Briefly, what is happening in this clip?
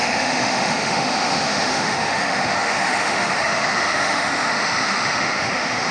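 Sea Harrier jet hovering on its Rolls-Royce Pegasus vectored-thrust turbofan, a loud, steady jet noise with a high whine over a low rumble.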